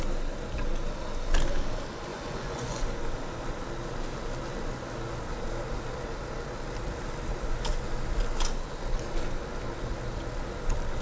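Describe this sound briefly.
Riding a bicycle: wind buffets the microphone over the tyres rolling on pavement, making a steady low rumble.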